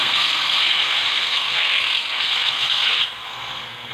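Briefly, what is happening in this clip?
Corded electric drill boring into a small flat metal bar, with a steady grinding hiss.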